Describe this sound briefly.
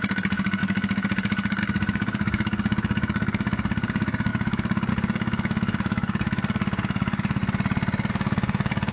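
Single-cylinder diesel of a Kubota ZT155 two-wheel walking tractor running hard under load, dragging a rice-laden trailer through deep mud with a fast, steady firing beat.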